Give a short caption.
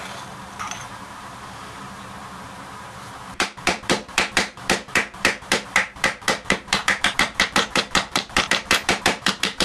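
Mallet striking a stitching chisel through leather on a cutting board.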